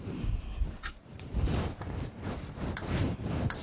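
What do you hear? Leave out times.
Irregular rubbing and scraping noises with soft low thumps.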